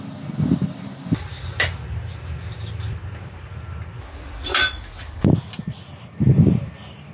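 Metal tools clinking and knocking against a motorcycle wheel and tyre changer during a tyre change. There are scattered sharp clinks, one just before five seconds in ringing briefly, and a heavy dull thud right after it, with softer low knocks around it.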